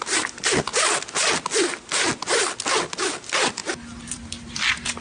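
A horse's muzzle nibbling and rubbing against a person's arm and clothing close to the microphone: a rhythmic rasping, about two to three strokes a second. It cuts off suddenly about four seconds in, leaving a low steady hum.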